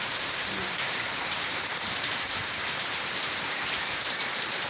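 Heavy rain pouring down steadily: a dense, even hiss with no letup.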